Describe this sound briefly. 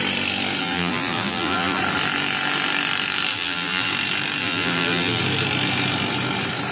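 Road traffic in the rain: motorcycle and car engines passing, with the steady hiss of rain and tyres on wet tarmac.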